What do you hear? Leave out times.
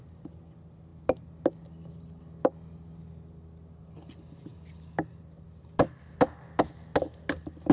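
Batoning kindling.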